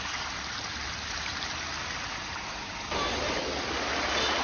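Floodwater rushing and spraying off the wheels of an electric scooter as it wades through a deeply flooded street, a steady churning wash that grows louder about two and a half seconds in.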